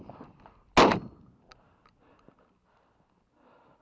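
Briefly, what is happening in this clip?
Shotgun fire.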